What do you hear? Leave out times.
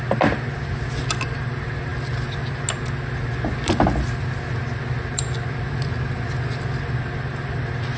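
Irregular metallic clicks and knocks, about eight in all and unevenly spaced, some sharp and loud, from hand tools and small parts being handled on a Toyota AB60 valve body and set down on a metal workbench while its solenoids and retaining pins are removed. A steady low hum runs underneath.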